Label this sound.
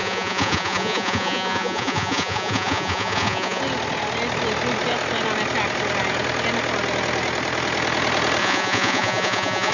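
tractor engine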